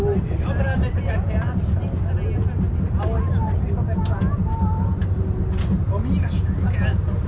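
Brienz Rothorn Bahn rack-railway train running, heard from an open carriage: a steady low rumble, with a few sharp clicks around the middle.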